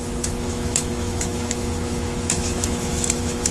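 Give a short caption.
Small metal parts of a Carter WA-1 carburetor clicking and clattering as it is taken apart by hand.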